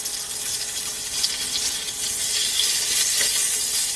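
Flour-coated whole fish and ginger slices sizzling steadily in hot oil in a wok, with a couple of faint clicks near the end.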